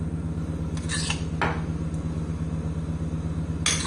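Metal spoon clinking against ceramic and glass dishes as mango chunks are spooned out: a few sharp clinks, the loudest near the end, over a steady low hum.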